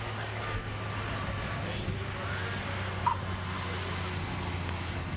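Pitts S-2S aerobatic biplane's engine and propeller running with a steady low drone, faint crowd voices over it and a brief click about three seconds in.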